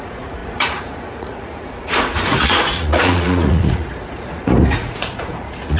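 Metal kitchen tongs clacking and scraping inside a plastic cooler as live crabs are picked out, with several sharp knocks.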